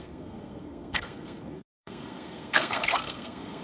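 Simulated footsteps splashing through shallow water in an interactive 3D visualization's soundscape: three short splashes about a second and a half apart over a steady background wash. The sound cuts out briefly just after the middle.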